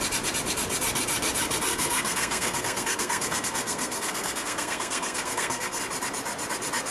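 Prismacolor colored pencil shading on Bristol paper: a faint, scratchy rubbing in quick, even back-and-forth strokes, several a second, laid on with light pressure.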